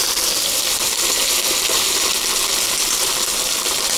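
Sous-vide-cooked ribeye steak, coated in mayonnaise, searing in very hot avocado oil in a frying pan: a steady sizzle with many small crackles.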